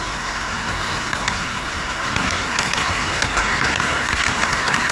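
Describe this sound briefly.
HO-scale model E5-series Shinkansen train running past on sectional track.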